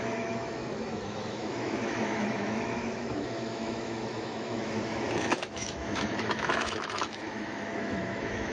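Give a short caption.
Upright vacuum cleaner running steadily over carpet.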